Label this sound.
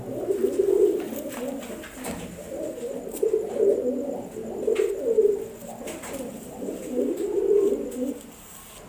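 pigeon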